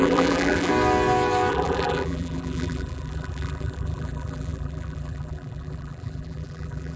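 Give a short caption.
Diesel freight locomotive air horns sounding chords in several series of short and long blasts, over the low rumble of freight trains passing close by. The sound jumps abruptly between separate clips.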